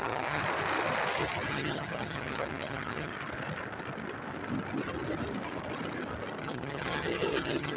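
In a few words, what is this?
wind noise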